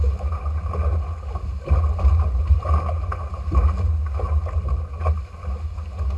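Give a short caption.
Wind buffeting the microphone in a steady low rumble, with water rushing and splashing past the hulls of a small sailing trimaran under way.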